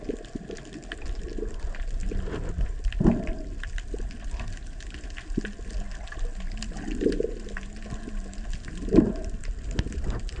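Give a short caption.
Water gurgling and sloshing in an uneven run.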